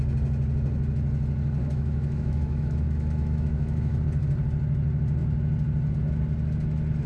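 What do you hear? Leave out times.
Diesel engines of a KiHa 85 diesel railcar running under power, heard inside the passenger car as a steady low drone.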